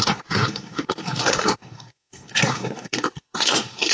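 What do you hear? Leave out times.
Plastic kit packaging being handled: crinkling and rustling of plastic bags and cardboard, with small clicks and knocks.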